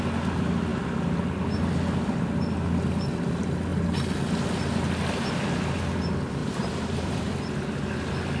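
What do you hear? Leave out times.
Engines of the Towada-class replenishment ship JS Towada (AOE-422) running as it passes close by: a steady low drone, with wind and water noise over it.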